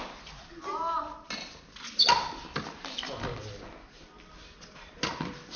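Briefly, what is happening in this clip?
Badminton rackets striking a shuttlecock in a rally: a series of sharp smacks at irregular intervals.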